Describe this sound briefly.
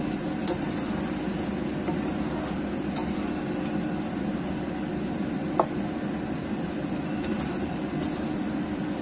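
Chicken-wing and potato curry simmering in a frying pan: a steady bubbling sizzle.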